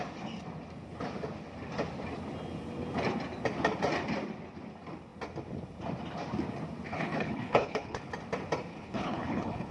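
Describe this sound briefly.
Excavator bucket digging into a pile of broken stone, the rocks clattering and scraping in repeated bursts over the steady running of the machines' engines.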